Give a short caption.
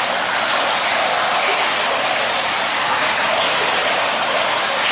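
Flash floodwater rushing past in a steady, even noise.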